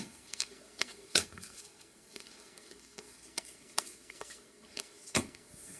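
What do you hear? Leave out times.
Baseball trading cards being flipped through by hand: a scatter of short, sharp clicks and slides of stiff card stock.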